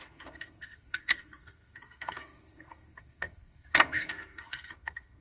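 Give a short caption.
Parking-brake cable and adjuster hardware being worked into place by hand: irregular metallic clicks and clinks.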